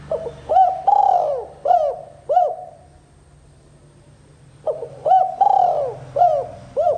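Spotted dove cooing: two phrases, each a quick run of rising-and-falling coos with one longer drawn-out coo in the middle. The second phrase comes about four and a half seconds in, and the sound cuts off suddenly near the end.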